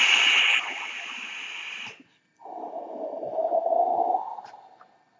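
Vaping on a SMOK G-Priv 220W mod with its sub-ohm tank. First a hissing draw through the atomizer lasts about two and a half seconds. After a brief pause comes a long, lower, breathy exhale of the vapour that fades out near the end.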